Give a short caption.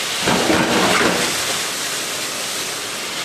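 Diced pancetta sizzling in a frying pan with a splash of pasta cooking water in it, stirred with a spatula.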